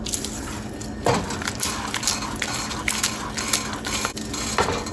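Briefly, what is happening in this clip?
Silicone spatula stirring still-runny vermicelli in milk in a granite-coated pan: soft squishing with scattered light knocks and scrapes of the spatula against the pan.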